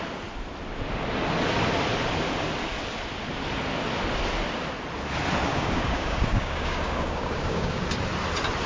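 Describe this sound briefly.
Surf breaking on a beach.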